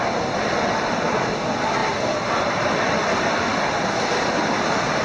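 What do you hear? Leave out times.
Steady wash of splashing from several swimmers swimming backstroke side by side in an indoor competition pool.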